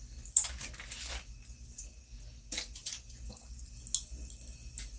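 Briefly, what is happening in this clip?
Wet mouth sounds close to the microphone.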